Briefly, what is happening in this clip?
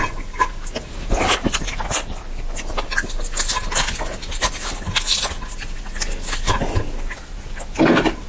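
Shell of a large cooked prawn cracking and crinkling as it is peeled by hand: irregular crackles and snaps, a few of them louder.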